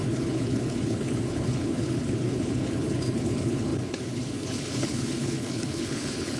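Thick tomato and onion sauce simmering and sizzling in a frying pan, with small pops over a steady low hum. The hiss grows louder about four seconds in.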